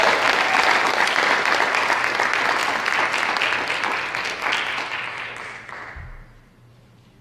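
Audience applauding: many hands clapping together, tapering off and fading out about six seconds in.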